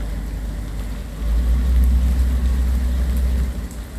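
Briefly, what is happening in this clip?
Low rumble of wind buffeting the microphone.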